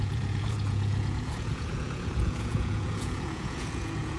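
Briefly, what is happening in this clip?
Heavy diesel engine of the earthmoving machinery, a dump truck or excavator, running steadily with a low hum, alongside footsteps crunching on a dry dirt track.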